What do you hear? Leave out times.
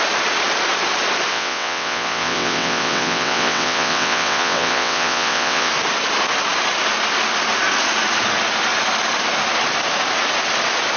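Heavy tropical downpour in a thunderstorm: a dense, steady hiss of rain pouring onto the road and the buses.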